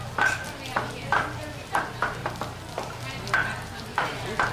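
Vegetables sizzling on a hot teppanyaki steel griddle, with sharp, irregular clacks about twice a second as the chef's wooden shakers and tools strike the griddle during a juggling routine.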